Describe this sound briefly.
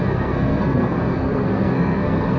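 Hyundai wheeled excavator's diesel engine running steadily under hydraulic load as it digs and swings soil, with a few sharp knocks from the bucket and arm.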